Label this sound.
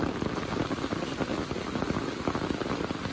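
rain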